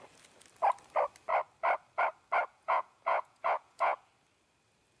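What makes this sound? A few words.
turkey yelp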